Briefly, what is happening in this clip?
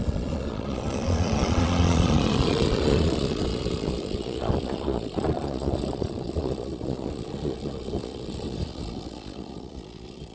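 Vitacci T-Rex 125 cc buggy engine running as the buggy drives around, its pitch rising and falling with the throttle.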